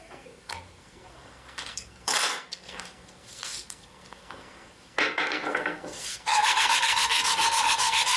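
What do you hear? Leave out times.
A strip of sandpaper is worked back and forth shoe-shine style across the front end of Micarta knife handle scales clamped in a vise, in fast rubbing strokes.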